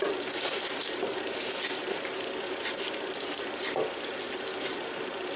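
Thick, creamy broccoli and cheese casserole mixture being scraped out of a stainless steel bowl into a glass baking dish: soft wet squelching and scraping, with a light knock just after the start and another about four seconds in.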